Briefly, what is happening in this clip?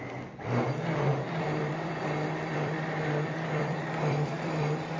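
OmniBlend high-speed blender running on a load of grapes and parsley, chopping it to a pulp for juice.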